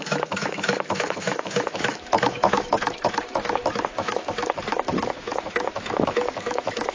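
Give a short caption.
Siphon pump transferring kerosene from a can into a kerosene heater's tank: a fast, continuous stream of small gurgling, rattling clicks as the fuel flows.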